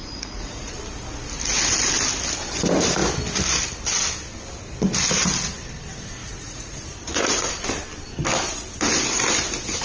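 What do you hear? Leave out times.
Plastic bag and paper mailer crinkling and rustling in irregular bursts as a parcel is unwrapped by hand, with a few short pauses.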